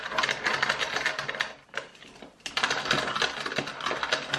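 Hand-cranked grinder crushing roasted peppercorns: a fast, rattling crunch from the turning crank, in two bouts with a short break about two seconds in.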